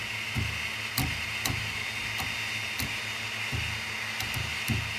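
The tensioned drive belt of an Anet A8 3D printer, plucked by hand about eight times. Each pluck gives a short, low twang, and its pitch shows the belt has been tightened to the tension the owner found works.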